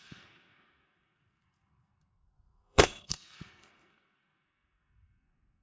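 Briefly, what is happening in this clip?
Five slow, deliberate semi-automatic shots from a suppressed AR-15 carbine: a Colt 6920 with a 14.5-inch barrel and a SureFire FA556-212 suppressor, firing M193 55-grain 5.56 ball.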